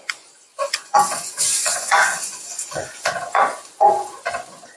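A spoon stirring and scraping chopped onions frying in desi ghee in a metal pot, in irregular strokes over a steady sizzle. The onions are being browned for the tempering (baghar) of a lentil dish.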